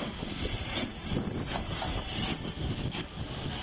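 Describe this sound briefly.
LNER Class B12 4-6-0 steam locomotive passing close by at low speed, working with exhaust chuffs and hissing steam.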